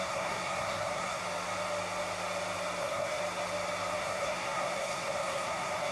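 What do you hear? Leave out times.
Hair dryer blowing steadily, drying a kitten's fur after its first shampoo.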